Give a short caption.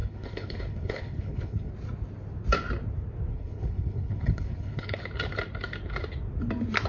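Frosted plastic water bottle being handled: scattered clicks, taps and rustles in small clusters as its straw and cap parts are taken out and fitted together, over a low steady hum.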